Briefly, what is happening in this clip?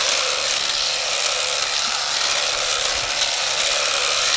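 Makita DUH602 18 V LXT cordless hedge trimmer running steadily, its reciprocating blades cutting through hedge leaves and twigs, with occasional low thumps.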